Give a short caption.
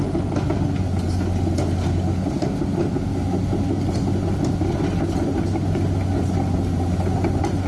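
Komatsu crawler excavator's diesel engine running steadily, with scattered clanks and knocks from its steel tracks and rocks as it works and travels over the stony road.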